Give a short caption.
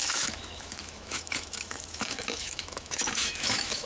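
Shovel scraping and scooping into dirt full of broken glass.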